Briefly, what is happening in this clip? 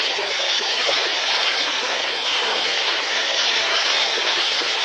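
Mountain stream water rushing and splashing over rocks in shallow rapids. It jumps abruptly in loudness several times.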